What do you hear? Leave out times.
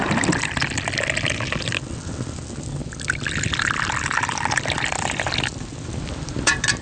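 Outdoor wind and small waves lapping.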